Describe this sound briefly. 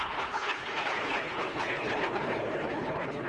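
Jet noise from a BAE Hawk 127 trainer's single Rolls-Royce Turbomeca Adour turbofan as the jet banks hard in a display pass.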